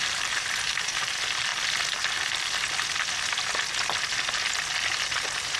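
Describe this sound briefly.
Whole chicken frying in hot oil in a steel pan: a steady sizzle with fine crackles.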